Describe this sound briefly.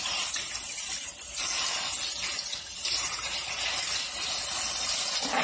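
Water running from a kitchen tap over mung bean sprouts in a plastic colander and splashing into the sink as the sprouts are rinsed by hand to wash off their hulls, with small ticks and patters from the handling.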